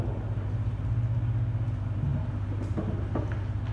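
Steady low hum of the room and the sound system relaying the trial, heard in a pause between spoken passages, with a couple of faint clicks about three seconds in.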